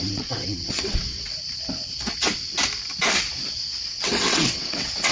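Long-pole harvesting sickle cutting through oil palm frond stalks: several short sharp strokes, the loudest about three seconds in, over a steady high insect drone.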